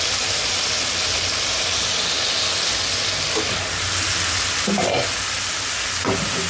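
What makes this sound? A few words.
frying pan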